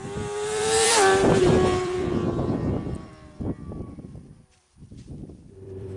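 A fast vehicle engine sweeping past: its whine climbs slightly, then drops in pitch with a loud whoosh as it passes about half a second in, and fades away over the next few seconds. A low steady engine hum comes in faintly near the end.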